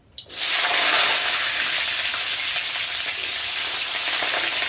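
Cauliflower florets dropped into hot vegetable oil in an iron wok (kadai), sizzling. The sizzle starts abruptly about half a second in, after a couple of light clicks, and then holds steady.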